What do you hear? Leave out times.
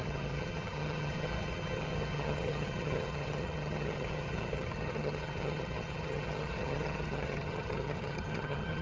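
Bell 412 helicopter in flight, heard from a camera on its tail boom: the twin turboshaft engines and four-blade main rotor make a loud, steady noise, with a constant low rumble under a steady turbine whine.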